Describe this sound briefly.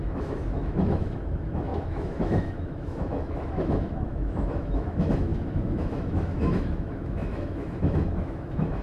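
Running sound inside a JR East KiHa 110 diesel railcar (DMF14HZA engine): a steady rumble of the car on the rails.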